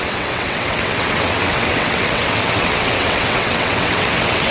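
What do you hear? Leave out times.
Rushing water of a shallow rocky creek cascading over stones and small falls, a steady even rush.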